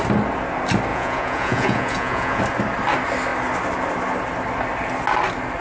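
Scattered clicks and knocks of seasoning containers being handled and set down on a wooden countertop beside a glass baking dish, the loudest about five seconds in.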